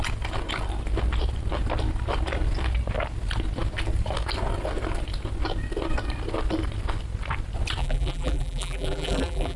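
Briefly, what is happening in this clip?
A person chewing a mouthful of food close to a clip-on microphone, with a dense run of short, sharp clicks and crunches from the chewing.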